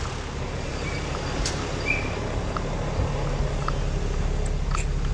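Fire truck engine idling with a steady low rumble that grows gradually louder, with a few light clicks over it.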